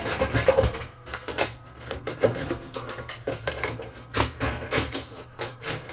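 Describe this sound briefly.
Brown paper mailing bag crinkling and rustling while it is cut open along the bottom, with irregular crackles and scrapes.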